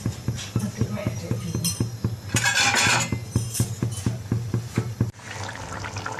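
Thick curry gravy simmering in an iron kadai, popping steadily about five times a second, with a metal spatula scraping across the pan about three seconds in.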